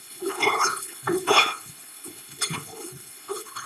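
A metal spoon scraping and clinking against a frying pan in a few short, uneven strokes as an egg-and-sausage omelet mixture is stirred so that it does not catch.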